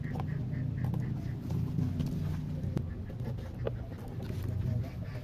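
Ducks quacking in a rapid run, about five calls a second, fading out about one and a half seconds in, over a steady low hum. A few sharp clicks of a small knife on a tin lid, the loudest about three seconds in, as garlic is cut on it.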